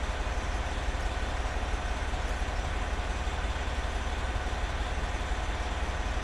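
Detroit Series 60 diesel of a 2010 Pierce Velocity fire engine idling, heard from inside the cab as a steady low rumble.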